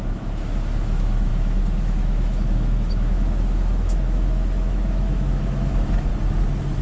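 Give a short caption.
Inside a moving vehicle's cabin, a steady low engine hum and road noise on a wet road.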